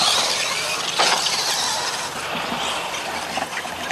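RC monster truck's electric drivetrain running as it drives over dirt, a mechanical gear-and-tyre noise, with two sharp knocks, a loud one about a second in and a smaller one near the end.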